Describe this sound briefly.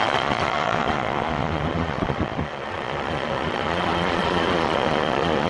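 Caterpillar 3406B diesel of a Peterbilt cabover truck running steadily.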